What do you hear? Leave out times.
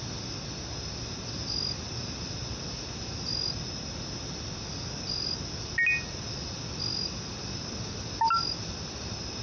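A measuring spoon clinking sharply against a ceramic bowl a few times as spices are added.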